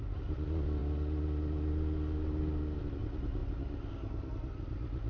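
Suzuki GSX-R600 K4 inline-four engine running at a steady road-riding note, with rushing wind noise over it. The higher engine tones drop away about three seconds in as the throttle eases.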